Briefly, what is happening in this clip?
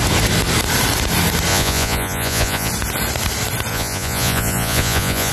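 Narrow water jet from a garden-hose nozzle hissing and spattering on wet, algae-covered concrete as it scours the slime off. A steady hiss runs throughout.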